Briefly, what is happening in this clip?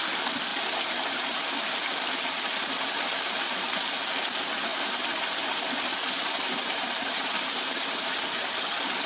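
Thin waterfall pouring and dripping off a rock overhang, splashing onto wet ground and a shallow puddle: a steady, even splashing hiss that does not change.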